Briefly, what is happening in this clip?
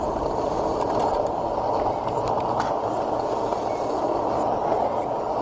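Skateboard wheels rolling over rough asphalt: a steady, loud grinding rumble, with a few sharp clicks scattered through it.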